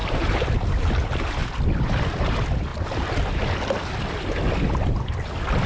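Wind rumbling on the microphone, mixed with water lapping and splashing around a small boat as it moves across flooded water.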